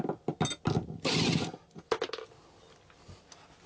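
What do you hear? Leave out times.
Plastic case of a small 4G router being pulled apart and handled.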